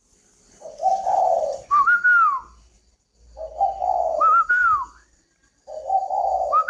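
Spotted dove calling: the same cooing phrase three times, about every two and a half seconds. Each phrase is a low, rough coo followed by a higher, clear note that rises and then falls.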